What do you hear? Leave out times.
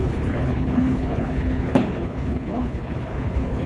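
Steady hum of bookbindery machinery running.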